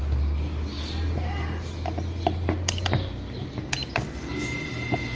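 Electric fan motor running with a steady low hum, its bushings freshly lubricated. Several sharp clicks come from its push-button control panel. About three and a half seconds in, the hum rises in pitch and a thin whine joins it.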